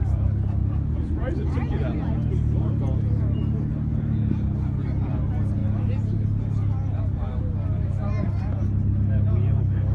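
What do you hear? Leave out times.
Crowd chatter from several people talking, over the steady low hum of an idling car engine.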